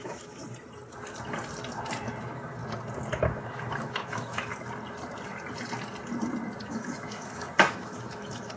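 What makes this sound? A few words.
water tap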